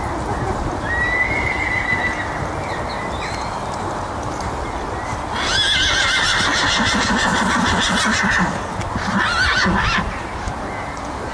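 A horse whinnying: one long, quavering call of nearly three seconds about halfway through, then a shorter second call about a second later.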